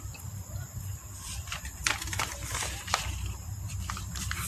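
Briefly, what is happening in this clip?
A glossy paper catalogue page being turned and smoothed flat by hand: faint rustles and brushing of paper, a few short crackles, over a low steady hum.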